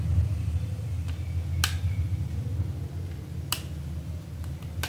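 Hard plastic toy parts clicking as they are pressed and snapped together: three sharp clicks, the first about two seconds in, one near four seconds and one near the end, with a few fainter clicks between, over a low steady hum.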